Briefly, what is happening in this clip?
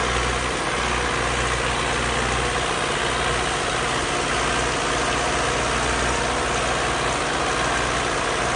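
Belarus 805 diesel tractor engine running close by, pulling a loaded rice trailer through mud.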